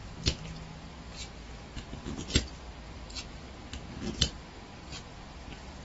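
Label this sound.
adhesive foam pads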